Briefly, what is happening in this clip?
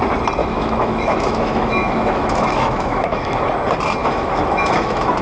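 Railcar wheels rolling over the track.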